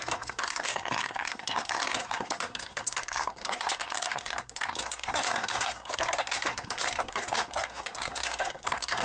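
Thin clear plastic bag crinkling and crackling as it is handled and pulled off small plastic action-figure hands: a dense run of sharp crackles with a brief pause about halfway through.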